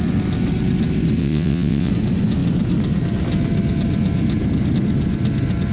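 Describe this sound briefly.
Heavy wind rush on the microphone of a moving sport motorcycle.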